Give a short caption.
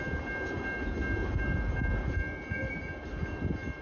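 Container wagons of a freight train rolling past on the rails, with irregular wheel clatter and knocks, the rumble fading as the train moves away.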